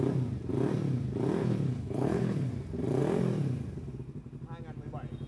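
Kawasaki Ninja 300's parallel-twin engine blipped about five times, each rev climbing and dropping back. It then settles to a steady idle for the last couple of seconds.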